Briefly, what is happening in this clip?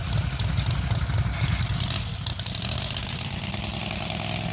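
Lifted Craftsman lawn tractor's engine running and revving under load in deep mud, its pitch rising and falling repeatedly.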